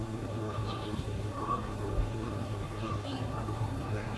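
Wild songbirds chirping faintly, short scattered chirps and whistles, over a low steady hum.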